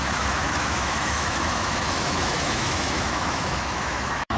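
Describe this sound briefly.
Steady freeway traffic on wet pavement.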